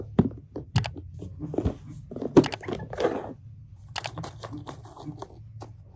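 Rose-ringed parakeet pecking and crunching biscuit crumbs with its beak: a quick, irregular string of sharp little clicks and crunches.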